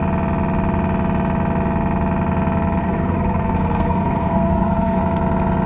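A ship's engine running steadily: a constant droning hum with a fine, rapid pulse underneath.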